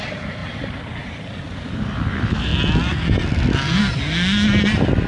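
Suzuki LTZ400 quad bike's single-cylinder four-stroke engine running, growing louder from about halfway as it revs, its pitch rising and then holding near the end. Several sharp low thumps are mixed in during the second half.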